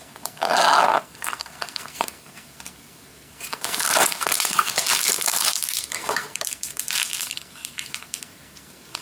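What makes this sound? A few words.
plastic packet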